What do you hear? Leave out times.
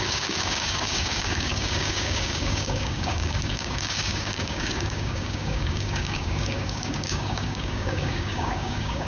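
Tissue paper and plastic packaging crinkling and rustling as they are handled.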